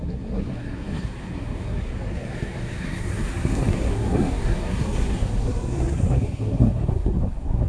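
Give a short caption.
Outdoor location sound of a motor vehicle engine running, with a heavy, uneven low rumble like wind on the microphone and people talking in the background.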